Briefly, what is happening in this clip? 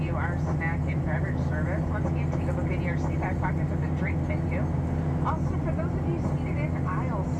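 Steady cabin drone of a Boeing 737-700 in climb: its CFM56-7B turbofans and airflow heard from a forward window seat, a constant low hum. Indistinct passenger voices come and go over it.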